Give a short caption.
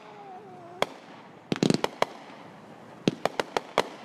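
Backyard consumer fireworks going off: a rapid run of sharp bangs and crackles.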